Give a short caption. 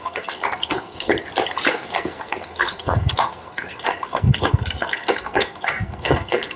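Golden retriever puppy and kitten eating from one bowl.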